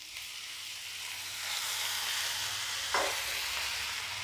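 Water sizzling in a hot frying pan of onion-tomato masala, the hiss building over the first two seconds and then holding steady. A single knock of the wooden spatula about three seconds in.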